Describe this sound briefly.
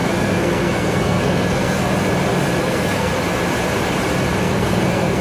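Flour bag-packing machine and surrounding mill machinery running, a loud steady drone with a low hum and a thin, faint high whine above it.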